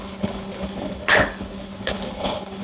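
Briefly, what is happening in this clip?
Clear plastic clamshell container clicking and crackling as a cat bites and paws at it, trying to get it open: about seven sharp clicks at uneven intervals, with soft crinkling between. A faint steady hum underneath.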